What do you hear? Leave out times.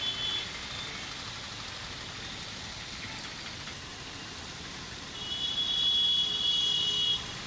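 Street traffic on a flooded road: a steady wash of motorbike and auto-rickshaw engines.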